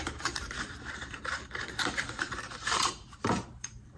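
Handling a small cardboard skincare box and sliding a dropper bottle out of it: scattered rustles and light clicks, with a few sharper taps about two, three and three and a half seconds in.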